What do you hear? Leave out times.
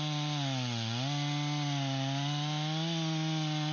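Chainsaw revved and let back to idle several times.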